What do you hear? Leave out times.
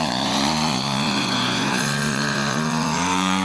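Engine and propeller of a 35% Aeroworks Extra 260 radio-control aerobatic plane flying manoeuvres, its pitch rising and falling over and over as it flies.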